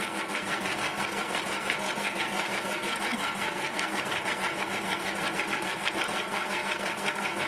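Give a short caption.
A small electric motor running steadily: a constant mechanical hum with a fast, fine buzz that does not change.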